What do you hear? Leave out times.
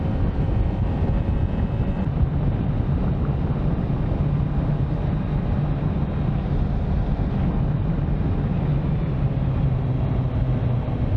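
Kawasaki Z900's inline-four engine running under way at a steady cruising speed, with wind and road rush.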